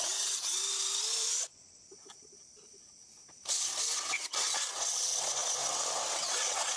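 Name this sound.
cordless drill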